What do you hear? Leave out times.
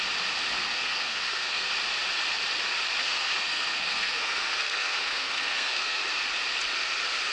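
Shallow river riffle, water rushing steadily over rocks with an even hiss.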